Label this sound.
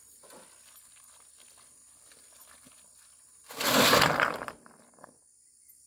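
stones dumped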